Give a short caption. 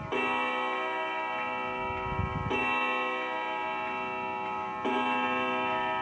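Hermle triple-chime wall clock striking six o'clock.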